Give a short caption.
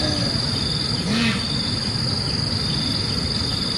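Insects calling.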